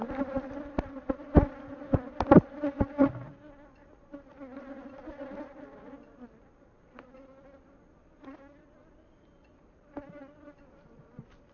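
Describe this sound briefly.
Honeybees buzzing around an opened hive, a steady hum with a few knocks as brood frames are put back into the wooden hive box.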